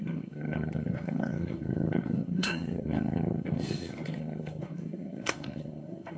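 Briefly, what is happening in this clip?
Domestic cat purring steadily while being stroked, a soft continuous low rumble, with a few brief faint clicks over it.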